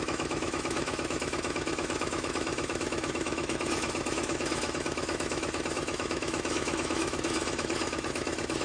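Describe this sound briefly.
Kubota riding cultivator's KNDR90 diesel engine running steadily, its belt pulley turning.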